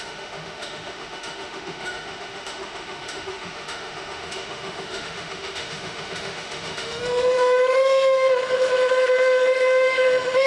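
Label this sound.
steam locomotive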